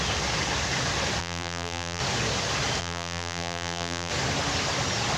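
Steady outdoor background hiss with no distinct event, and a few faint, short high chirps.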